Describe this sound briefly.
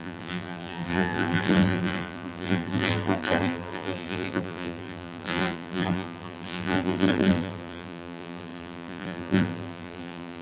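Scattered clicks, taps and knocks of a power cord and its grommet being handled and fitted into the plastic casing of an opened extension box, over a faint steady low hum.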